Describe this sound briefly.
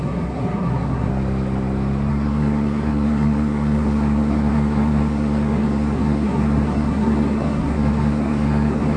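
Outboard motor of a small boat running under way.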